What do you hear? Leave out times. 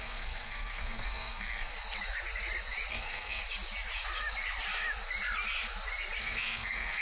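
Bush ambience: many short bird calls and chirps, scattered throughout, over a steady high hiss and a low hum.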